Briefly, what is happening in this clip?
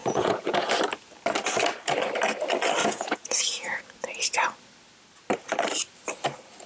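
Soft whispering mixed with the rustling, scraping and clicking of a thin plastic tray of mini mochi ice cream being opened and handled close to the microphone, in irregular bursts with quiet gaps between.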